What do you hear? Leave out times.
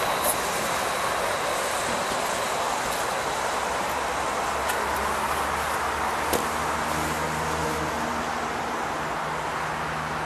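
Stadler FLIRT electric multiple unit (NSB Class 75) pulling out and accelerating away.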